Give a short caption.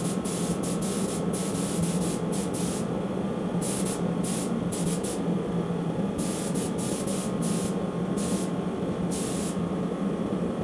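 Compressed-air spray gun spraying a thin coat of 5:1 filler primer. The gun hisses in short trigger pulls that start and stop many times, over a steady low hum.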